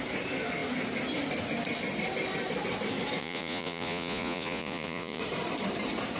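A 5-inch gauge ride-on model train car running along its track: a steady mechanical running sound with scattered, irregular clicks from the wheels on the rails.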